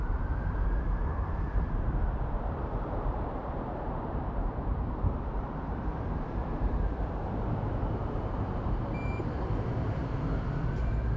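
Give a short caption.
Docklands Light Railway train heard from inside the car: a steady low rumble and hum.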